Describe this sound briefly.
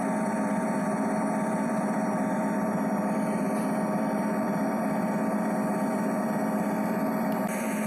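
Diesel locomotive engine sound running steadily, with a constant low hum.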